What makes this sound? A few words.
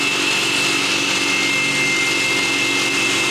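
masonry saw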